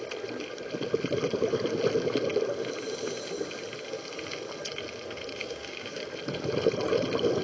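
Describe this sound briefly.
Scuba diver's breathing underwater, heard through a camera housing.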